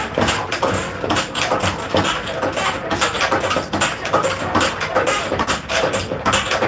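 Niceday mini stepper being pumped, its pedals and resistance cylinders creaking and clicking with each step, about two a second.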